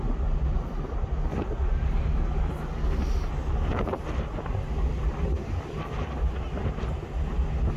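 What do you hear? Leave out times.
Wind buffeting the microphone in gusts on a ferry's open deck, over a steady low hum from the ship's engines.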